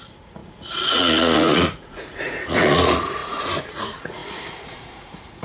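A man snoring in his sleep: one loud, long snore about a second in, a shorter one about a second later, then softer snoring breaths.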